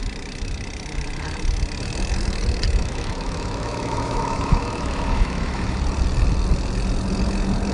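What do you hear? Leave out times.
Wind rumble on the handlebar camera's microphone and tyre noise from a mountain bike being ridden, growing louder as the bike gathers speed and moves from pavement onto gravel.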